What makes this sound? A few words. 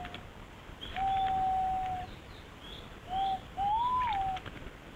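bird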